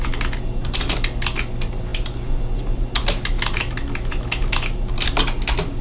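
Computer keyboard keystrokes: irregular runs of quick clicks while a spreadsheet formula is typed in, over a low steady hum.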